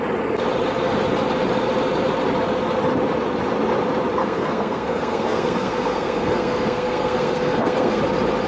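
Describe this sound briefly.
Armored military vehicle's engine running as it drives, heard from on top of the hull: a steady drone with a constant hum.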